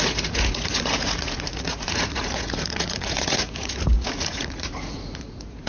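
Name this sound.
plastic packaging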